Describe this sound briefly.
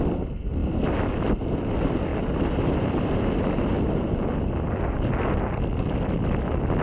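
Strong wind buffeting the microphone: a loud, low rumble that rises and falls in gusts.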